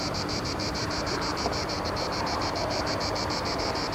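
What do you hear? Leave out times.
Insects chirring steadily outdoors, a fast high-pitched pulsing that carries on throughout.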